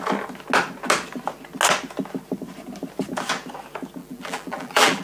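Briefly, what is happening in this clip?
Plastic bottom access cover of an Acer Aspire 5742 laptop being pressed and snapped back onto the chassis: a string of irregular sharp plastic clicks as its clips catch.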